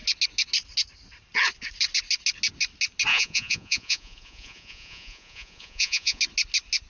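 Hunting laika barking excitedly at a marten's hole, in rapid runs of short high yaps with a few fuller, deeper barks among them, then a short lull about two thirds of the way through before it starts again.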